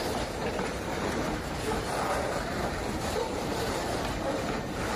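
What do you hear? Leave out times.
Freight train of covered goods wagons passing close by: a steady rumble of steel wheels on the rails with irregular clanking and clatter from the wagons.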